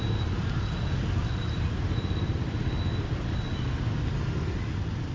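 Steady rushing traffic noise heard from a moving bicycle on a rain-soaked city street: a low rumble of motorbike and car engines under the hiss of tyres on wet road. A faint high whine comes and goes throughout.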